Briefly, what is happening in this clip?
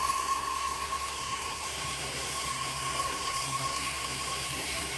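Engines of a crawler-mounted drilling rig and its portable air compressor running steadily with a deep hum.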